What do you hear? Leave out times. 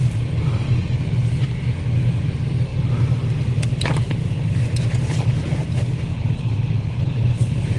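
Steady low hum of the room's background, with a few faint rustles and taps as comic books and cardboard are handled.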